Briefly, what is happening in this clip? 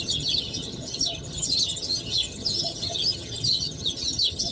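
Many small birds chirping continuously in a dense, high twittering chorus.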